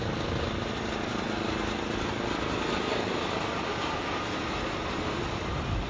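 Small go-kart engines running steadily as the karts lap the track, a light buzzing engine drone.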